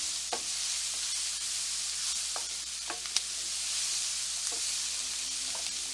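Sliced onions and diced celery sizzling in a little oil in a hot skillet as they begin to sweat, stirred with a wooden spoon that knocks against the pan several times.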